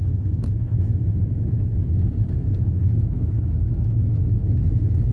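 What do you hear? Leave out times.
A vehicle driving along an unpaved dirt road: a steady low rumble of tyres, engine and wind, with a few faint clicks scattered through it.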